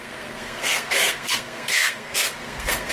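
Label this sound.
trowel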